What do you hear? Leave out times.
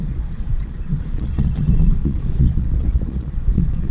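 Wind rumbling on the microphone over water lapping at a plastic kayak's hull.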